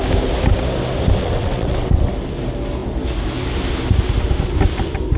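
Steady low rumble of a handheld camera's microphone and handling noise while it is carried, with a few soft thumps from footsteps.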